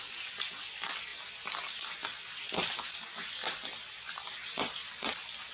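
Irregular sharp ticks and crackles in tree foliage, a few a second, over a steady hiss; the loudest come about two and a half and three and a half seconds in.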